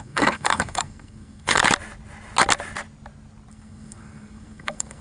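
Handling noise from the camera being moved around: a quick series of sharp clicks and knocks over the first three seconds, then a few faint ticks near the end, over a faint steady hum.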